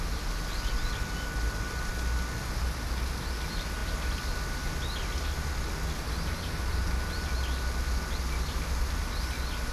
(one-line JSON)
{"title": "water fall, Shoseien, Kyoto - dark green lights, subtle maple leaves ornaments above", "date": "2014-10-31 13:37:00", "description": "gardens sonority\nbirds, crow, traffic noise", "latitude": "34.99", "longitude": "135.76", "altitude": "37", "timezone": "Asia/Tokyo"}